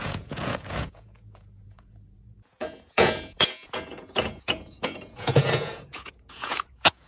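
A serrated bread knife saws through the crisp crust of a sourdough loaf for about a second, the crust crackling. After a short pause come the clatter and knock of dry wooden kindling sticks stacked on a perforated metal fire tray, ending in a sharp knock.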